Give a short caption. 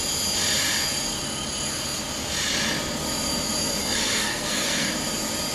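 Loud workshop machinery running.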